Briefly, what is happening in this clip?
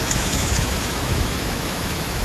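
Wind blowing through autumn trees, with dry leaves rustling in the branches and on the ground.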